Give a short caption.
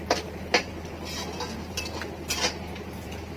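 A spatula stirring mutton liver chukka in a metal kadai.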